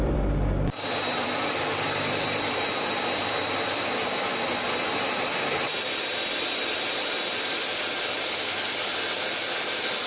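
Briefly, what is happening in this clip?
Aircraft cabin noise in flight.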